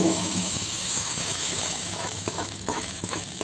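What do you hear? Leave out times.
Hot oil tempering of small onions and greens sizzling over the okra masala.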